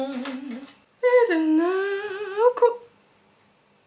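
A woman singing a short phrase: a low held note for about a second, then after a brief gap a longer line that dips and rises in pitch, stopping about three seconds in.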